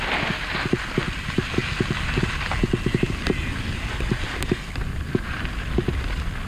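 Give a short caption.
Mountain bike riding fast down dirt singletrack.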